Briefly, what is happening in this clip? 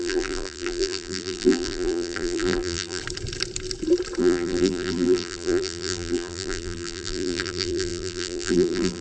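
Underwater sound from a camera held below the surface while snorkeling.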